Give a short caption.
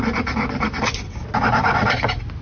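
Rasping strokes of a part being filed by hand, in several stretches that stop abruptly and start again.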